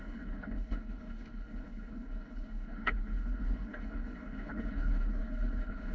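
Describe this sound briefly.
Plow truck's engine running steadily, heard from inside the cab as a low rumble and hum, with a few sharp clicks.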